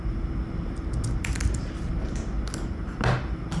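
Computer keyboard being typed on: a few scattered keystrokes, the loudest about three seconds in.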